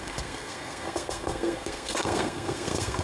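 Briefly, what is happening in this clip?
A sheet of origami colour paper being folded and creased by hand: irregular small crinkles, rustles and taps, with sharper clicks now and then.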